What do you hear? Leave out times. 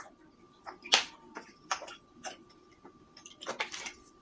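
Scattered light clicks and taps from handling a plastic sports-drink bottle and a small glass jigger while measuring and pouring a drink.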